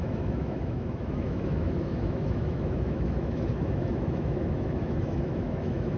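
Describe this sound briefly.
Steady cabin noise inside a Boeing 737-900ER in flight: an even, deep rumble of engine and airflow noise with no change in level.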